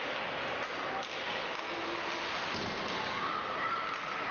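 Ice hockey game in an arena: a steady din of spectators' and players' voices with a few sharp knocks of sticks and puck.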